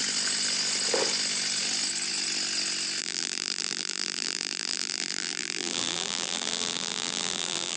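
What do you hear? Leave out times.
Stihl MS 361 two-stroke chainsaw running at full throttle, cutting through a tree trunk.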